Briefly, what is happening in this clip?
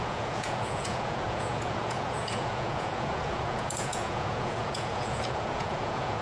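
Sparse light metallic clicks and clinks of hand wrenches on the nuts and bolts of a riding mower's new clutch wheel as they are tightened.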